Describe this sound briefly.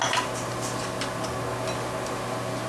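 A few light clicks and taps of a small bottle and measuring spoon handled over a stainless steel mixing bowl.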